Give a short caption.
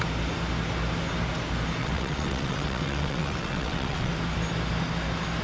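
A steady, low engine hum that holds one pitch throughout, with no revving.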